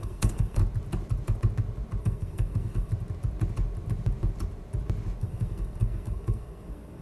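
Typing on a computer keyboard: a run of quick, irregular keystroke clicks from about half a second in, stopping shortly before the end.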